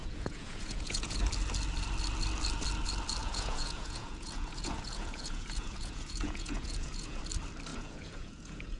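Spinning reel being wound in, with a fast, even ticking of about six ticks a second that fades near the end, over a low rumble of wind or handling on the microphone.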